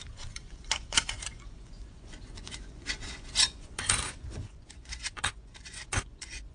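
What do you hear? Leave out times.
Thin rusty sheet-metal parts of a 1940s Fleischmann clockwork toy locomotive being handled and worked apart by hand: scattered small metallic clicks and clinks.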